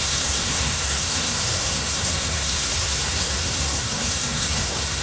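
Sliced mushrooms sizzling steadily in oil in a frying pan on a gas burner: an even, soft hiss over a low hum.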